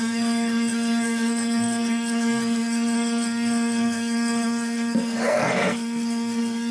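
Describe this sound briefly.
Small electric motor of a homemade Lego ceiling fan running at medium speed, giving a steady, even hum.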